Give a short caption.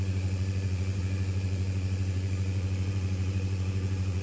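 Large natural gas generator engine running steadily under load, supplying about 300 kW to the grid: a deep, even drone with a fast, regular throb.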